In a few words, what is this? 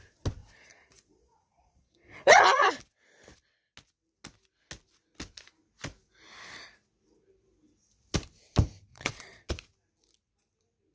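knocks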